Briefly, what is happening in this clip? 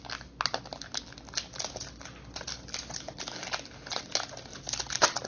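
Foil wrapper of a Pokémon TCG Shining Legends booster pack crinkling and tearing as it is pulled open by hand, without scissors.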